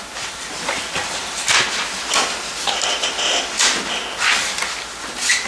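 Scattered small knocks, clicks and rustles from people handling pens, papers and tablets at a meeting table in a quiet room, about half a dozen sharp ones spread through the stretch.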